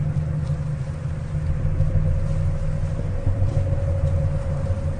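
Wind buffeting the microphone: a low, uneven rumble, with a faint steady hum above it.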